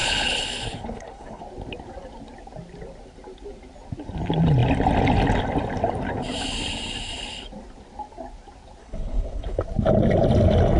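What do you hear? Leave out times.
Scuba diver breathing through a regulator underwater.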